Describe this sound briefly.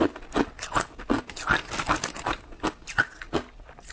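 Hard clear ice cubes being bitten and chewed, a continuous run of sharp crunching cracks.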